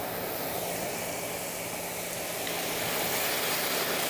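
Corn tortilla strips frying in shallow hot oil: a steady sizzling hiss of oil bubbling hard around a freshly added batch, swelling a little near the end as the strips are stirred.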